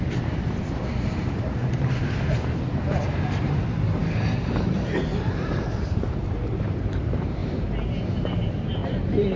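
Steady outdoor background of distant road traffic, with faint voices talking in the distance.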